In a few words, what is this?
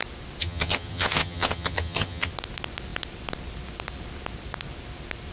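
tape static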